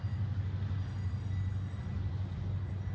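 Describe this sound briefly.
Union Pacific diesel freight locomotives passing with a steady, heavy low drone. The drone slowly fades as the locomotives move on and the freight cars roll by.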